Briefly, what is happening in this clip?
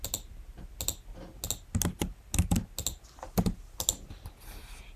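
Computer keyboard keys pressed in scattered, irregular keystrokes.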